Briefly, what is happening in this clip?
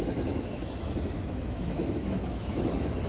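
BNSF intermodal Z train of truck trailers on flatcars rolling past, its wheels running over the rails in a steady low rumble.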